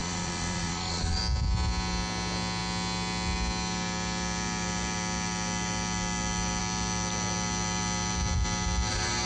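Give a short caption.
Pen-style rotary tattoo machine running with a steady electric hum as it inks the skin, with a few soft low bumps from handling.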